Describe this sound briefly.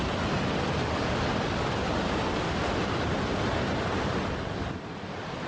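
Loud, steady rush of water from Screw Auger Falls, the Bear River pouring over and through granite ledges and potholes.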